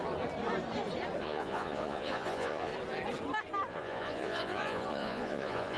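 Crowd chatter: many people talking at once in a dense, steady babble, with one brief louder sound standing out a little past halfway.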